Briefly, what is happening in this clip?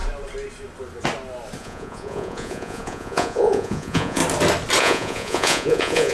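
Objects being handled at a desk.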